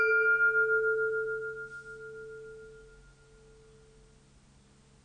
Sound effects > Objects / House appliances
Bell ding / Misc metallic ding
A sound of me flicking a metal lamp, which sounds like a misc bell. There is very slight noise at the end. I couldn't remove it without altering the sound, so I decided to leave it since it's quiet enough for standard use. Raw sound, trimmed. Recorded with a crappy smartphone's microphone.
bells, bell, lamp, metallic, ding, metal, oneshot, one-shot